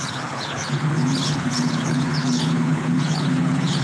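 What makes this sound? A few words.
car exhaust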